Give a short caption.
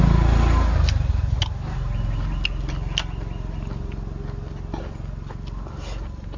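Close-miked eating sounds: chewing, lip smacks and many small sharp clicks as grilled fish and raw vegetables are eaten.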